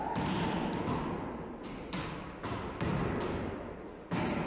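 Volleyballs being struck by hands and forearms and bouncing on the wooden gym floor: several irregular sharp smacks, each ringing briefly in the echoing hall.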